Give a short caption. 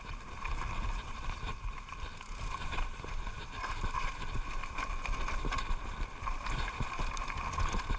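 Mountain bike descending a gravel and dirt trail: wind rumbling over the camera microphone, tyres rolling on loose ground, and the bike rattling and knocking over bumps, with a faint steady whine underneath.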